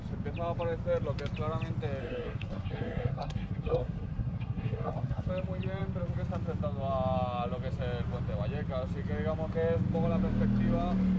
Adelfas, Madrid, Madrid, Spain - Pacífico Puente Abierto - Transecto - 04 - Fundación Catalina Suárez
Pacífico Puente Abierto - Transecto - Fundación Catalina Suárez